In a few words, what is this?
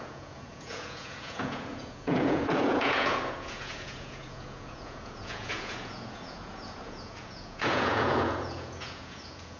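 knock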